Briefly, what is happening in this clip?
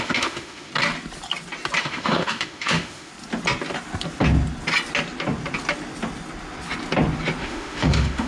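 Irregular clicks and taps of a microwave's control circuit board being handled and set into its sheet-metal mounting tray, with a few heavier knocks.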